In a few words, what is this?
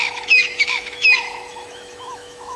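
frog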